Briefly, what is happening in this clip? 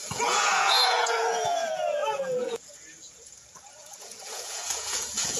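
Water splashing as players move in a pool.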